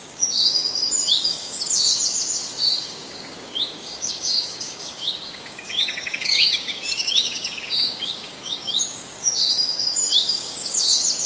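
Birds singing: quick, high chirping phrases repeated over and over above a faint steady hiss.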